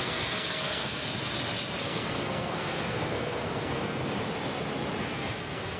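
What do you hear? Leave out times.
Jet engines of a Boeing 777 landing close by: a loud, steady engine noise with a whine that falls slowly in pitch as the airliner passes and touches down, easing slightly in level as it rolls out along the runway.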